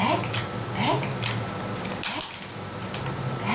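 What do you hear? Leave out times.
Light scattered clicks and taps: a Border Collie puppy's paws on a wooden floor and a wicker basket as it takes treats from a hand. Four or five short rising squeaky sounds.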